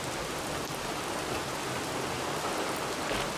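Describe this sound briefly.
Steady rain falling, heard from inside a wooden goat shed.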